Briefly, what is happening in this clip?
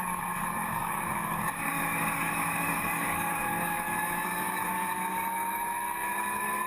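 Sport motorcycle engine running hard at track speed, picked up by a camera on the bike over a steady rush of wind.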